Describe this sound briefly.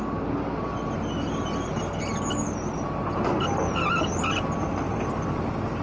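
CAT 320D excavator's diesel engine running steadily under working load, with several louder clattering surges as soil and rock are dumped into a tipper truck's bed and the bucket digs into the spoil pile.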